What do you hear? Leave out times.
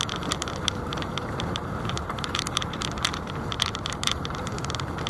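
City road traffic heard from the moving camera in the lane.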